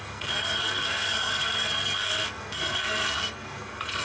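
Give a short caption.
Abrasive grinding wheel on a power tool grinding the broken edge of a tractor's cast-iron engine block: a steady rasping grind with a high motor whine, broken by brief dips as the wheel lifts off the metal.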